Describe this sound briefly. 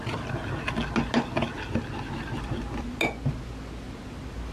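Metal spoon clinking against a ceramic mug while stirring hot chocolate: a run of sharp clinks.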